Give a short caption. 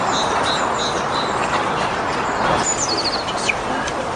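Small songbirds chirping.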